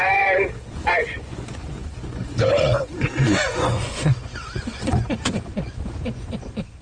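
Men's voices making short, loud non-word vocal sounds and laughing, with two sharp knocks about five seconds in.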